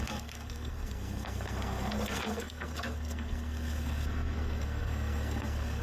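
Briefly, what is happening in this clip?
John Deere 2038R compact tractor's three-cylinder diesel running steadily under load while its grapple shoves and carries brush.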